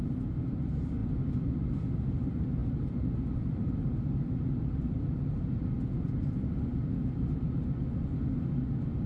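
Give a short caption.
Steady low drone inside the cabin of an Airbus A330neo airliner in flight: its Rolls-Royce Trent 7000 engines and rushing airflow, unchanging throughout.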